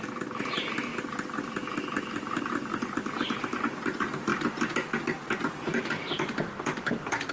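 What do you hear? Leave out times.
Small mechanical toys running: a fast, continuous ticking and clicking with a faint steady whir.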